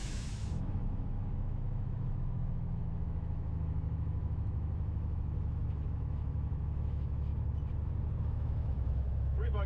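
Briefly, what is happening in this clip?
Shelled corn pouring out of a hopper-bottom grain trailer through a steel pit grate: a loud, steady rushing hiss.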